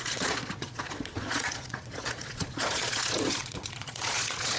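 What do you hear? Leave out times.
Plastic wrapper of a packet of milk chocolate digestive biscuits crinkling and crackling as it is pulled and torn at by hand, a packet that is hard to open.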